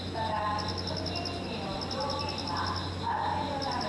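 Crickets chirping in rapid pulsed trills about a second long, separated by short gaps, over faint voices of people talking and a low steady hum.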